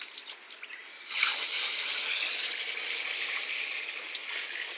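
Palm oil being poured from a container into a bucket: a few small splashes, then about a second and a half in a steady, splashing pour that slowly tails off near the end.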